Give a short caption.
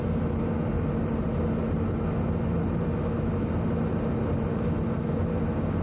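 Jet airliner cabin noise at cruise: a steady roar of engines and airflow with a constant hum.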